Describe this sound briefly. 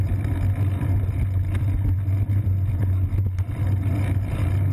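Steady, loud low rumble from a GoPro camera clamped to a moving bicycle's seat post: road vibration and wind on the camera, with city traffic mixed in.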